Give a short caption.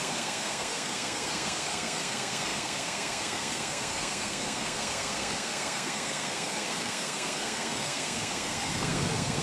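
Heavy rain pouring down in a steady, dense hiss.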